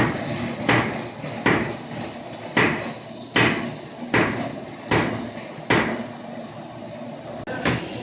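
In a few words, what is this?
sledgehammer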